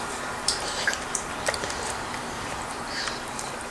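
Toddlers chewing cara cara orange segments: faint, scattered wet smacks and clicks of eating.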